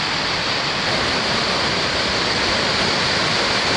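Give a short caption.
Waterfall pouring down a rock face into a pool: a steady, unbroken rush of falling water.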